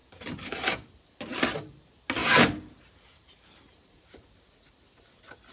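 Hand scraping strokes across wood, each about half a second long and about a second apart. The last is the loudest and ends about two and a half seconds in, followed by a few faint knocks.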